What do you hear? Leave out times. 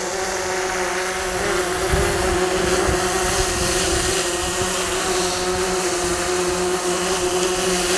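Propellers of a DJI Mavic 2 Pro quadcopter drone humming at a steady pitch in flight, with wind rumbling on the microphone.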